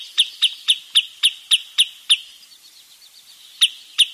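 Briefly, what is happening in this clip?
Wood sandpiper calling.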